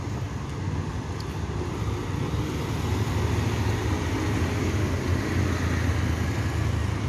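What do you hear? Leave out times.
Roadside street ambience: a steady low rumble of passing car traffic.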